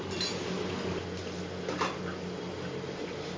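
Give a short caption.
Chicken wings deep-frying in hot oil in a wok, sizzling steadily over a constant low hum, with a few sharp clinks of a metal ladle against the wok.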